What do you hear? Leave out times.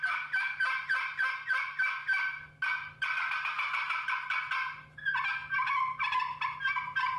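Glass-surface friction turkey call with a Wilsonart laminate pot, run with a carbon-tipped striker.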